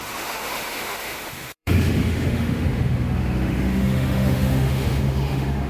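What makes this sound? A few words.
wind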